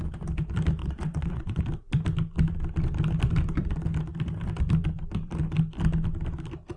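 Recording of typing on Gamma Zulu mechanical key switches, Das Keyboard's soft tactile switch: a fast, continuous run of soft key clicks that cuts off suddenly about six and a half seconds in.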